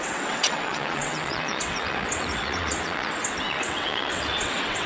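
Outdoor river ambience: a steady background hiss with a bird's short, high chirps repeating about three times a second, and a faint low hum.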